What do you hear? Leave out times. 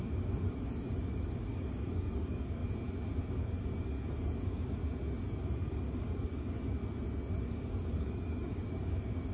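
Steady cockpit noise of a Fokker 100 on approach with the gear down: a dense low rumble of airflow and Rolls-Royce Tay turbofans.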